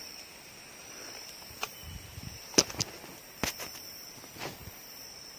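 Footsteps and handling noise on dry forest-floor litter: a few sharp clicks and snaps, the loudest about two and a half seconds in, over a faint steady high insect drone.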